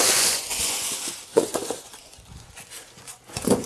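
Styrofoam packing pieces being handled and moved: a rustling scrape for about the first second and a half, then a couple of soft knocks.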